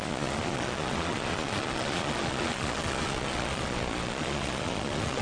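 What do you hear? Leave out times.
Ocean surf washing over the shallows of a beach, a steady, even wash of breaking foam.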